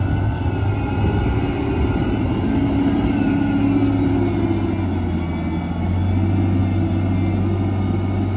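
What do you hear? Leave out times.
LiuGong motor grader's diesel engine working under load close by, its note rising and falling as it pushes earth.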